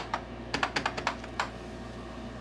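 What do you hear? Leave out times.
Typing on a MOFii Sweet wireless keyboard with round typewriter-style keycaps.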